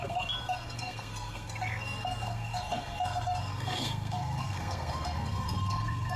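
Bells on a herd of goats clinking and jangling continuously as the animals move along, with a short hiss a little past halfway through.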